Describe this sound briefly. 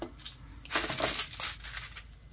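Small craft scissors trimming a scrap of paper: a few short, sharp snips.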